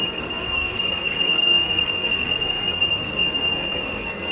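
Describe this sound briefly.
Freight car wheels squealing as the train rounds a tight curve: one thin, steady, high-pitched tone over the train's even running noise.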